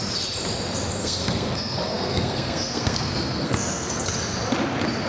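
Basketball game in play: sneakers squeak repeatedly on the gym's hardwood court, with the ball bouncing.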